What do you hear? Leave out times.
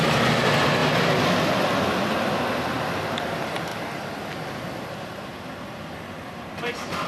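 A vehicle passing.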